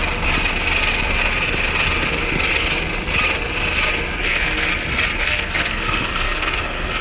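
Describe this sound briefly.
Drivetrain of a WPL C74 radio-controlled Suzuki Jimny JA11 model, an electric motor with a two-speed gearbox and metal propeller shaft, whining steadily as the truck crawls over snow, with scattered clicks and rattles.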